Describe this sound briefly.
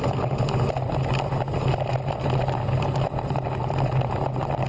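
Haibike XDURO AllMtn 2.0 electric mountain bike riding fast over a dirt forest trail: a steady, unbroken rumble of wind on the microphone and tyres and frame rattling over the ground, with a constant low hum underneath.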